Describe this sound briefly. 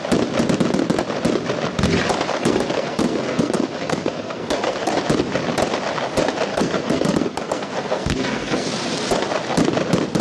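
Fireworks display.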